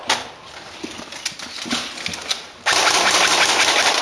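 Airsoft M4-style electric gun firing on full auto. A brief burst comes at the start and scattered shots follow, then a rapid burst of about a second and a half near the end.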